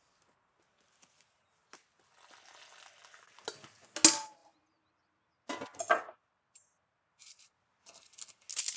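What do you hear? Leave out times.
Kitchen sounds of a kettle and ceramic mug being handled: water poured from the kettle into the mug.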